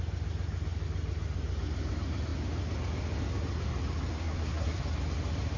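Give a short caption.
Pickup truck engine idling steadily, running as the donor vehicle to charge a dead battery through jumper cables.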